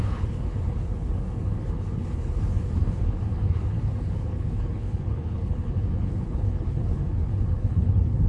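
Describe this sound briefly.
A car's engine and tyre road noise heard from inside the cabin while driving: a steady low rumble.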